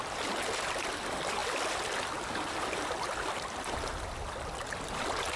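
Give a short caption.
Shallow water sloshing and splashing in irregular surges as hands scoop and grab small fish inside a fine mesh net.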